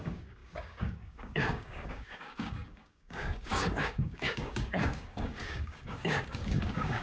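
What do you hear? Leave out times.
A dog making excited play noises: short yips, whines and barks with panting. Under them is a run of quick knocks and scuffles.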